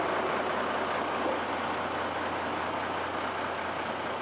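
A heavy vehicle engine running steadily at idle.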